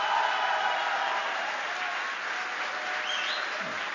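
An audience applauding, the applause slowly tapering off.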